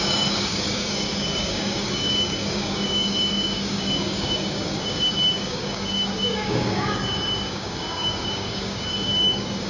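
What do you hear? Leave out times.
Solar panel production-line machinery running in a factory hall.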